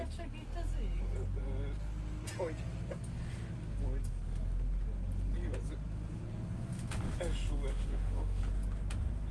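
A bus engine and drivetrain rumbling, heard from inside the cabin, as the bus pulls away from traffic lights and gets under way. Passengers' voices come and go over it.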